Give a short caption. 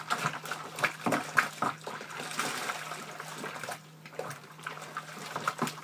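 Water being stirred by hand, swishing with many irregular knocks and scrapes, as beer enhancer is mixed into hot water to dissolve the clumps. A steady low hum runs underneath.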